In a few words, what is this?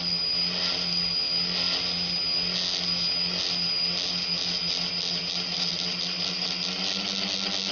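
drone motor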